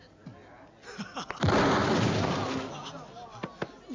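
A sudden loud burst of noise about one and a half seconds in that fades away over the next second and a half, as a smoke bomb goes off and fills the room with smoke.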